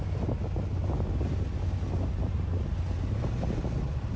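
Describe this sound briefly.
Volkswagen Golf GTI engine heard from inside the cabin at highway speed: a steady drone with wind and road noise.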